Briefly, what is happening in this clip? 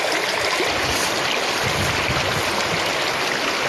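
River water flowing and rushing over stones, a steady shallow-stream sound.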